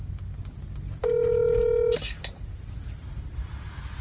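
A phone's ringing tone heard over speakerphone: one steady beep about a second long that cuts off suddenly as the call is answered, followed by a couple of faint clicks.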